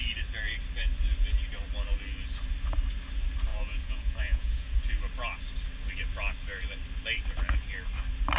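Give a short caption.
Tractor engine running steadily under load as it pulls a deep ripper through the field, heard from inside the cab, with frequent knocks and rattles from the cab and implement.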